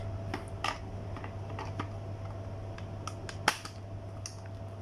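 Scattered light clicks and knocks of a hard-plastic cordless drill being handled and turned over, about eight to ten in all, the sharpest about three and a half seconds in, over a faint steady hum.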